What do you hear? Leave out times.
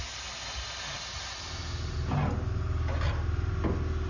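Pneumatic cutting tool cutting out the rusted sheet-metal cab floor of a 1976 Chevrolet C10 pickup.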